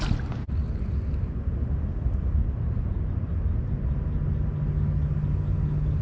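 Steady low outdoor rumble, with the drone of a distant engine coming in about four seconds in and holding steady.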